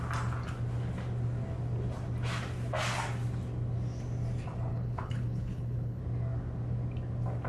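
Soup being stirred in a pot with a wooden spoon: a few soft sloshing, scraping strokes, the loudest about three seconds in, over a low steady hum.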